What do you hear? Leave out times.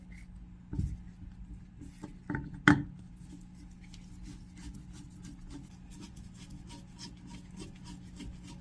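A metal pick scraping and picking rust and dirt out of the screw holes in the grinding burr of an Enterprise cast iron hand grinder. It makes rapid runs of short scratching strokes.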